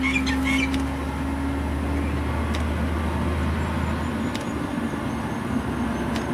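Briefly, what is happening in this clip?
2 kW diesel air heater starting up, heard at its exhaust silencer: a steady rush of the combustion fan and exhaust as the burner is about to light and the exhaust puffs startup smoke.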